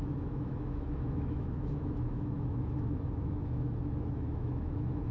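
Steady in-cabin noise of a Tata Punch cruising at highway speed: its three-cylinder petrol engine running at a steady pitch under road and wind noise.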